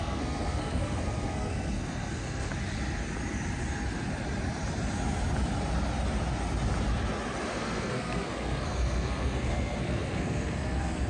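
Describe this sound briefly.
Steady low rumble and hiss of airport ambience from an observation deck.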